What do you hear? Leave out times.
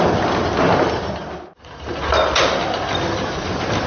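Water frame spinning machine running.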